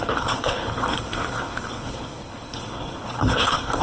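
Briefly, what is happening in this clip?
Fluffy white cloud slime being stretched, pulled apart and kneaded by hand, giving sticky crackles and small pops as it tears. The crackling comes in clusters.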